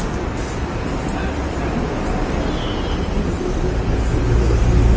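City street traffic noise, with a deep low rumble that swells near the end as a heavy vehicle passes.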